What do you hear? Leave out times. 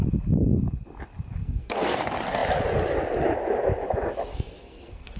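9mm handgun shots.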